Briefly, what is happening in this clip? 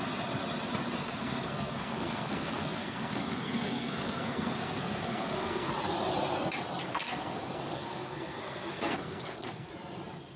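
Aluminium pressure cooker venting steam through its open vent pipe with the weight lifted off, releasing pressure after cooking.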